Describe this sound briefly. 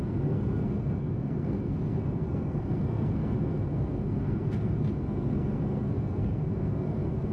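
Steady, deep cabin roar of a Boeing 787-9 in flight, its GE GEnx engines and the airflow heard from a window seat beside the wing.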